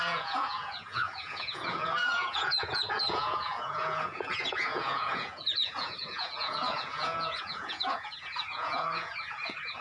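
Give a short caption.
A crowd of Muscovy ducklings peeping continuously in short, high, rapid calls, with repeated lower clucking calls from adult fowl among them.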